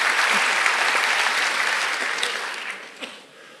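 Audience applause in a theatre hall, dying away about three seconds in.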